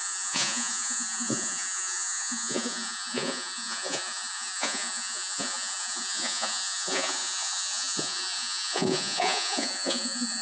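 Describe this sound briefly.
Tropical forest ambience: a steady high insect drone, with scattered light knocks and rustles of a person moving about camp on dry leaf litter.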